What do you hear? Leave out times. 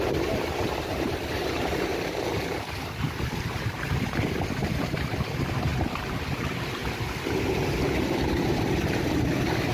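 A vehicle driving slowly over a mud-covered, waterlogged street: tyres swishing through wet mud with an engine running.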